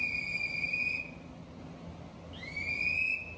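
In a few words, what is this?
whistle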